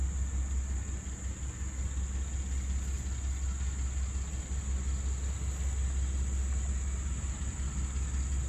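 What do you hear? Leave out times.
Diesel switcher locomotive's engine running as it moves slowly toward the listener, a steady low rumble that grows louder over the stretch.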